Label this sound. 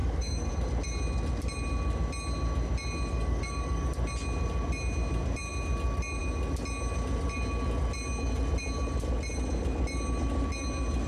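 diesel locomotive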